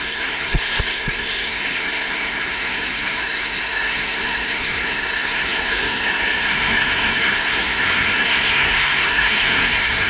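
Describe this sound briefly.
390cc kart engine running at speed, heard from on board together with chassis rattle and rushing air.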